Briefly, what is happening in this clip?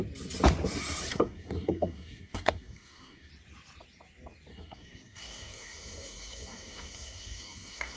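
A long thin wooden rolling pin rolling and knocking against a wooden board as lavash dough is rolled out thin, a run of sharp clicks and knocks.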